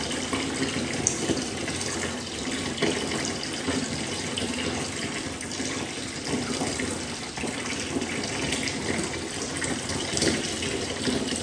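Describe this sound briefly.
Water running steadily from the bath tap into a filling bathtub.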